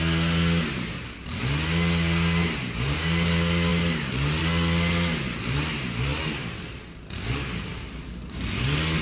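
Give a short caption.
Chainsaw running at high speed.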